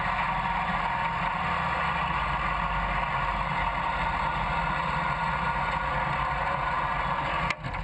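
Riding lawn mower's small engine running steadily as the mower drives across a grassy field. The sound briefly dips about seven and a half seconds in.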